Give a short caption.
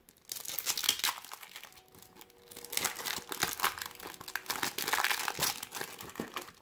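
Plastic wrapper of a 1993 Fleer football card pack being torn open and crinkled by hand.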